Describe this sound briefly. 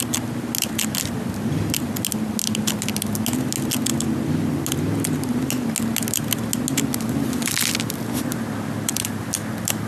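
Antler pressure flaker pushing small flakes off the edge of an agatized coral Clovis point held in a leather pad: a long series of sharp, irregular clicks as flakes pop off, with some softer scraping and rustling of the hands and pad in between.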